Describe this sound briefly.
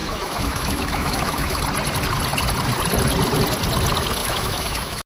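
Steady rush of water running off the glass of rooftop solar panels.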